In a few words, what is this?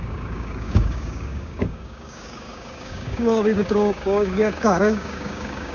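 car engine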